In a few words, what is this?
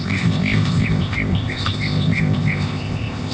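bird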